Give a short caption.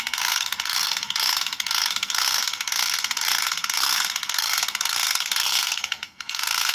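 Corded electric drill boring a hole down into a metal plate on the floor.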